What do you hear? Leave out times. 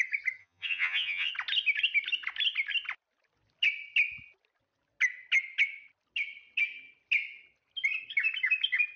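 Yellow-vented bulbul (trucukan) singing in a cage.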